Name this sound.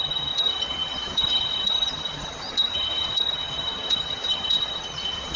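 bear bell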